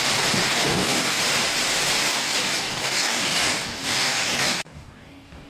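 Crackling rustle of a plastic dust sheet being gathered up and carried, a dense, rain-like crinkle that cuts off abruptly about four and a half seconds in.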